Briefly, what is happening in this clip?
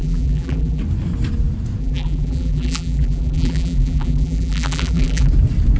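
Commuter train running, a steady low rumble inside the carriage.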